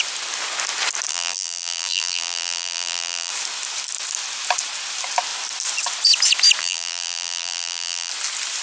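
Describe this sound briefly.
Scattered clicks, taps and rustles from an osprey nest of sticks.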